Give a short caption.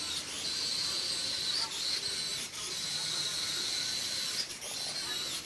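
Small robot car's tiny electric drive motors running at speed setting 160, giving a steady high-pitched whine that wavers slightly in pitch, over a hiss, with occasional faint clicks.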